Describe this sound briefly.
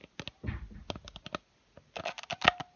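Hard plastic toys clicking and clattering against each other as they are handled, in quick clusters of sharp clicks.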